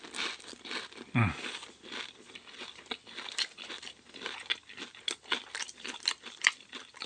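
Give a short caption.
A person eating crunchy food up close.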